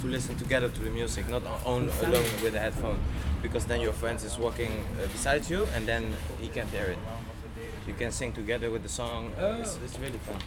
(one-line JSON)
{"title": "Schenkkade, Binckhorst, Den Haag - TL-Interviews#2, Binckhorst. Den Haag", "date": "2012-05-25 12:51:00", "description": "Interviews about surrounding sounds on Schenkviaduct. Binckhorst. Den Haag", "latitude": "52.08", "longitude": "4.33", "altitude": "1", "timezone": "Europe/Amsterdam"}